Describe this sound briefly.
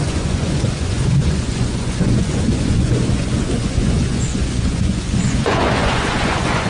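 Thunderstorm: steady rain with low thunder rumbling throughout.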